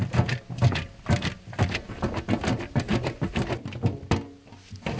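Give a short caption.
Fried chicken wings tumbling in a large lidded metal pot shaken by hand.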